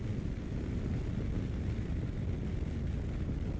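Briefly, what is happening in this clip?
Honda NC700X motorcycle riding at speed: a steady rush of wind on the microphone over the low drone of its parallel-twin engine.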